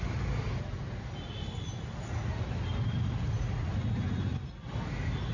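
Steady low rumble of street traffic, dipping briefly about three-quarters of the way through.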